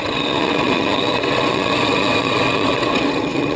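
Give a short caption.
Electric RC drift car heard from on board: its motor and drivetrain whine, the pitch rising and falling with the throttle.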